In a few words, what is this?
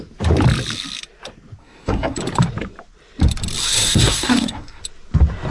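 fishing reel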